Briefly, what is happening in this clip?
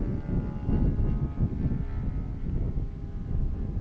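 Engine and propeller of a large radio-controlled scale de Havilland Beaver model in flight, heard from the ground, its pitch shifting up and down as it flies its circuit. Wind rumbles on the microphone underneath.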